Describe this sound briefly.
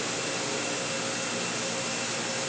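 Plastic granule making plant running.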